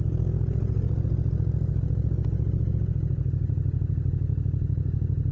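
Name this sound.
motorcycle engine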